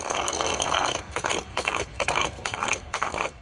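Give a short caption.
Glass jars filled with water beads rolling and tumbling down concrete steps: repeated sharp glass clinks and knocks as they hit the step edges, with a rough grinding roll on the concrete in between.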